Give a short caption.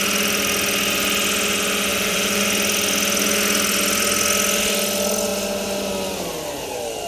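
Electric radio-controlled scale model Agusta A109 helicopter, its motor and main rotor giving a steady whine while it hovers low and touches down.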